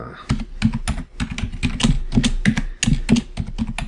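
Typing on a computer keyboard: a quick, uneven run of keystrokes as a password is entered at a terminal prompt and then retyped.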